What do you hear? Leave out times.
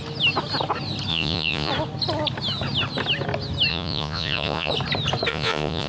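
A flock of chickens pecking at grain in feed trays: a constant chatter of high, short peeps and chirps, hens clucking.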